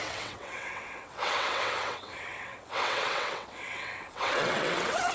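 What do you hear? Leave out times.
A person inflating an inflatable sleeping pad by mouth.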